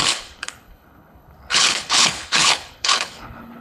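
Ridgid cordless driver run in five short bursts, first at the start and then four quick ones in a row, driving an intake-manifold stud into the cylinder head with a stud installer.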